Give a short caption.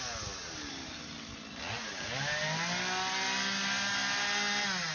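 Gasoline chainsaw carving wood, revving up and down over and over.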